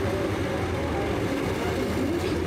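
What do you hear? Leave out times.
Busy street ambience: a steady hum of vehicle engines and traffic, with voices of a crowd in the background.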